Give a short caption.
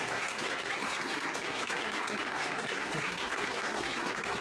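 Audience applauding steadily, a dense clatter of many hands clapping.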